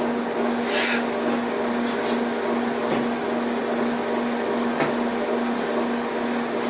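A steady hum over a low background hiss, with a brief higher hiss about half a second in and a few faint ticks.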